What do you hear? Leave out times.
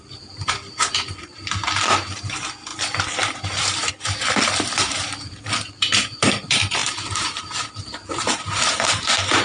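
A taped parcel being cut and torn open by hand: ripping of packing tape and wrapping, crinkling and scrunching of the packaging, and sharp clicks in between, in irregular bursts with short pauses.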